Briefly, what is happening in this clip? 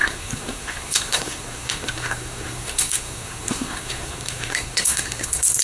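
Boiled crawfish shells cracking and crackling as they are peeled by hand, in scattered clicks with a few louder snaps, mixed with chewing.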